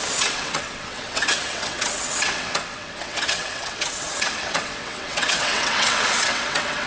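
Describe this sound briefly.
Crimped wire screen-mesh weaving machine running: a steady clattering rhythm of sharp regular knocks as the loom beats in the weft wire, with a faint steady whine underneath.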